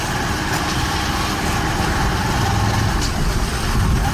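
Motorcycle riding along a lane: engine running with wind and road noise, a little louder in the second half.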